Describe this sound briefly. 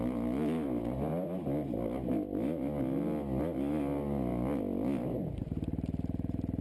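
Dirt bike engine revving up and down under load as it climbs a steep, rough trail, with occasional sharp knocks from the bike over the ground.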